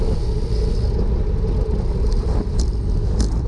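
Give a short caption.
Wind rushing over the microphone of a GoPro mounted on a road bike moving at about 22 to 31 mph: a loud, steady low rumble of wind and tyre noise, with faint scattered clicks.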